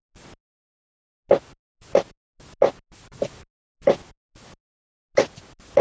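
X-Acto knife blade chopping through a thin roll of polymer clay onto a cutting mat: about seven soft taps, roughly one every two-thirds of a second, with a short pause about four seconds in. Between the taps it is near silent.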